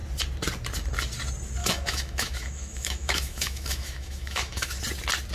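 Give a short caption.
Tarot cards being shuffled by hand: irregular light snaps and flicks of the cards, over a faint low hum.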